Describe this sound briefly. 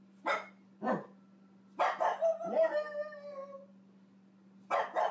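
A Frenchton (French bulldog–Boston terrier mix) barking repeatedly, in single sharp barks and quick runs of several, with short pauses between.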